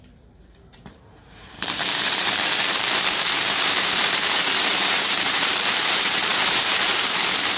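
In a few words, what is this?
firework fountain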